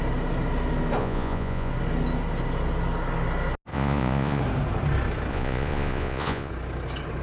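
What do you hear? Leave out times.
Large diesel crane truck's engine running steadily.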